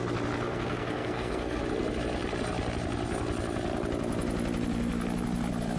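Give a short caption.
Firefighting helicopter flying low overhead, its rotor and turbine running loud and steady with a faint high whine.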